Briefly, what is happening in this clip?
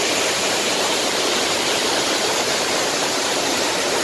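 Tall waterfall pouring into its plunge pool: a steady, even rush of falling water.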